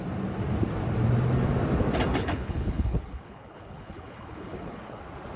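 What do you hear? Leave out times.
Toyota Land Cruiser rolling on asphalt with transfer case chain noise, from a worn, very loose transfer case chain.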